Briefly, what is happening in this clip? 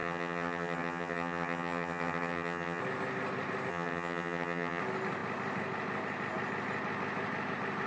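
An older Ford F-series dump truck's engine running steadily at idle while the hydraulic dump hoist raises the bed.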